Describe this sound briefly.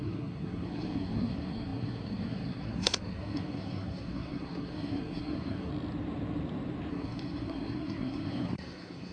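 Steady indoor room noise, a low hum and hush with faint voices in the background.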